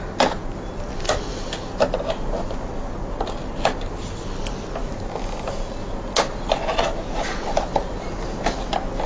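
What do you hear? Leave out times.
Scattered light clicks and taps from an Allen key and plastic push pins being worked out of the plastic side cover of a Yamaha FZ-09 motorcycle.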